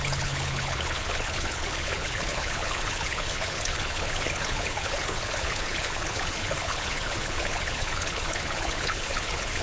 Ambient recording from creek in Laumeier Sculpture Park.